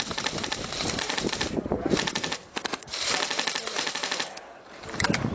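HPA-powered airsoft light machine gun (a PolarStar Jack–engined Classic Army Stoner) firing full-auto in short bursts of rapid sharp cracks, about six bursts with brief pauses between them, the longest about a second long near the middle.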